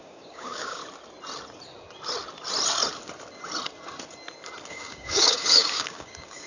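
WLtoys 12428-B 1/12-scale RC crawler's electric motor and gears whining in short bursts of throttle, with the tyres and plastic chassis clattering over stones. Loudest about two and a half seconds in and again around five and a half seconds in, as the truck comes close.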